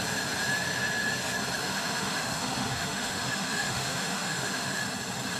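Small gas torch (mini torch) burning steadily with a blue flame, a constant hiss, as it heats a washing-machine gearbox shaft to free a seized bushing.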